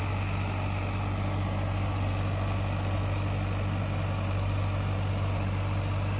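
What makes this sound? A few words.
tractor engine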